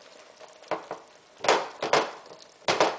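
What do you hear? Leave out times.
Thick eggplant-and-kashk sauce simmering and bubbling in a frying pan while a spatula presses and squishes the eggplants down.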